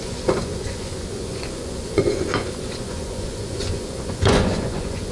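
A few short clicks and knocks of a black ring-sizing tool being handled and slid over the 200-4R center support's stator shaft to size the new Teflon sealing rings. The loudest knock comes about four and a half seconds in.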